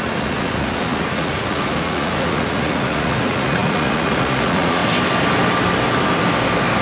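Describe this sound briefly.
Laid-over Arrow III electric multiple-unit commuter train sitting at the platform, its onboard equipment and ventilation giving a steady hum that grows slightly louder.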